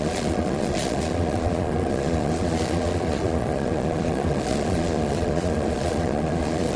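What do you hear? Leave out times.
Steady low rumble and hiss of machinery noise, even and unbroken with no beat, with a few faint clicks over it.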